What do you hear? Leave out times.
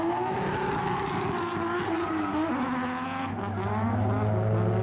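Drift car engine revving up and down over and over through a drift run, with tyres skidding.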